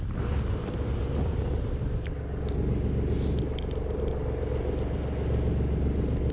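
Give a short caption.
A fishing boat's engine running with a steady low hum, mixed with wind on the microphone and occasional handling clicks.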